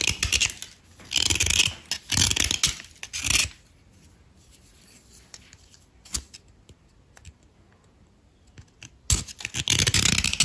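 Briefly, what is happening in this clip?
Knife blade scraping a dry, crumbly white bar, shaving off flakes.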